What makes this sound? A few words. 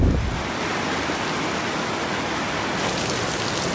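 rain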